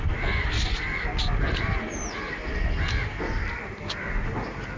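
Crows cawing repeatedly, short harsh calls about once or twice a second, over a steady low rumble.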